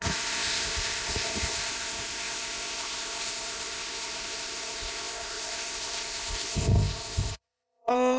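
A steady, even hiss with a brief low rumble about six and a half seconds in, cutting off abruptly near the end.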